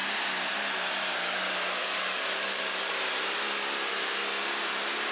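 John Deere pro stock pulling tractor's turbocharged diesel engine at full throttle under heavy load while dragging the weight-transfer sled, running loud and steady at a nearly constant pitch.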